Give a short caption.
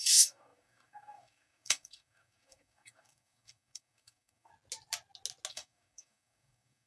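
Screw cap of a plastic Coca-Cola bottle twisted open.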